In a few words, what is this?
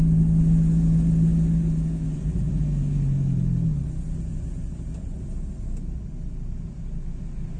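car engine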